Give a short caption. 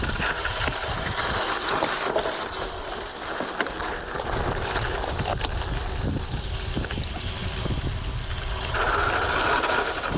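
Wind buffeting the action-camera microphone on a moving gravel bike, over the rolling noise of its 38 mm WTB Riddler tyres on a dirt trail. Short knocks and rattles come through as the bike goes over bumps.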